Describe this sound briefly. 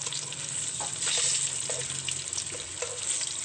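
Small-shrimp and moringa fritters shallow-frying in hot oil, sizzling steadily. A few light clicks come from metal tongs against the pan as the fritters are turned, over a low hum.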